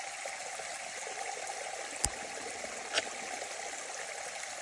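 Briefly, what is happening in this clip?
Small muddy woodland stream running and splashing down a narrow gully over little drops: a steady rush of water.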